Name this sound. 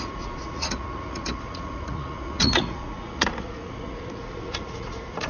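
padlock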